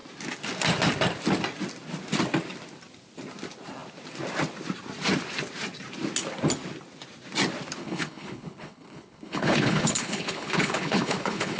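Hands working the fabric deck and cockpit coaming of a Folbot Citibot folding kayak: rustling of the coated fabric skin with quick clicks and small knocks from the frame and rim. It comes in three spells of busy handling, about a second in, in the middle, and over the last few seconds.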